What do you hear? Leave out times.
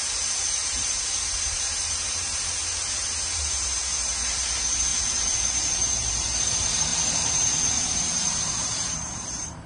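Compressed air hissing steadily out of a leak in the air line feeding a pneumatic impact gun, a sign that the system is losing a lot of air.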